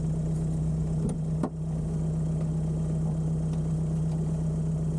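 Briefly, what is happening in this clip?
Toyota Land Cruiser off-road race car's engine idling steadily, heard inside the cabin.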